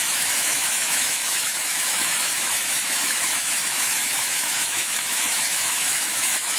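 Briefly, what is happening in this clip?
Heavy rain falling steadily, a dense even hiss with no let-up.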